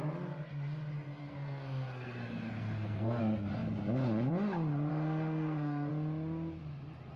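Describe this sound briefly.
Rally-prepared Lada saloon engines revving hard, the pitch climbing and falling again and again with throttle and gear changes as the cars race past.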